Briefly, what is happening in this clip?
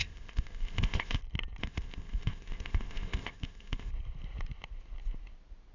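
A dog running through snow, heard from a camera on its back.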